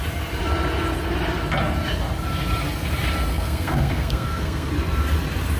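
Refrigeration condensing unit running, its compressor and condenser fan giving a steady low hum, with a few light handling clicks. A faint high beep repeats a little under once a second, like a distant reversing alarm.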